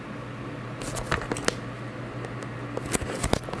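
Plastic shrink-wrap on a trading-card box crinkling as it is handled, in a few sharp, scattered crackles starting about a second in, over a steady low hum.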